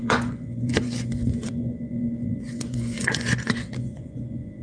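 Trading cards and thin plastic card sleeves being handled: light rustling with a few short clicks, the sharpest about three seconds in, as a card is slid into a clear sleeve. A faint low hum runs underneath.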